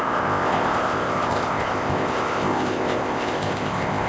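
Steady running noise of a motor scooter ridden through city traffic: the engine hums under a constant rush of road and wind noise, with no sudden events.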